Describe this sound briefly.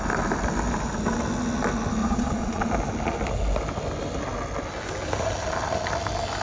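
Model VT 98 railbus running on the layout's track: a steady, hissy running noise with a few small clicks.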